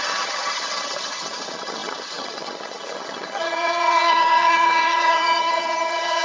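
Air horn of an Indian Railways WAM-4 electric locomotive sounding one long, steady blast that starts about three and a half seconds in. Before it there is faint birdsong.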